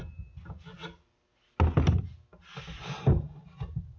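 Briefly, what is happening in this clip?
Wooden frame being handled on a workbench.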